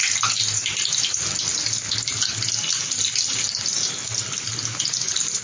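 Breaded chicken-and-potato chops deep-frying in hot oil in a wok: a steady sizzle of bubbling oil.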